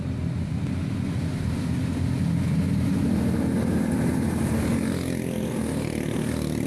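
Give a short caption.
Go-kart clone engines (small single-cylinder four-stroke motors) running hard as several karts race past, the engine pitch rising and falling with throttle.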